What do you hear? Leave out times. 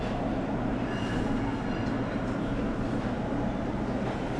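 Busy buffet dining-room din: a steady rumble of crowd noise and ventilation, with a few short clinks of dishes or utensils.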